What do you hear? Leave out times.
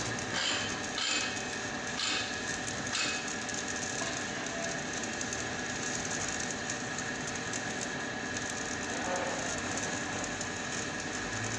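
Stick (arc) welding on steel: a steady crackling hiss from the arc.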